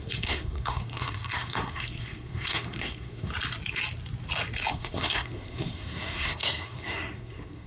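Close-miked chewing of a big mouthful of Korean corn dog, the fried batter crunching in irregular bites.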